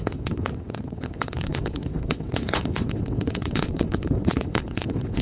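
Wood fire crackling, with irregular sharp pops and snaps.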